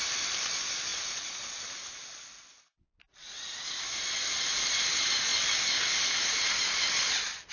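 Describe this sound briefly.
Lego Technic Power Functions tracked chassis driving: electric motor whine with a clattering of plastic gears and tracks. It runs in long stretches with brief stops.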